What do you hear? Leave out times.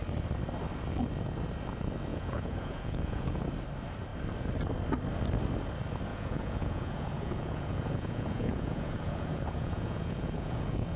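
Motorcycle riding noise: wind buffeting a phone microphone in a holder, over a steady engine and road rumble.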